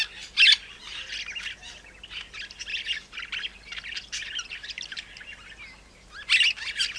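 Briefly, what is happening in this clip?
Budgerigar warbling and chattering: a steady run of quick high chirps and squeaky notes, broken by sharper, louder calls.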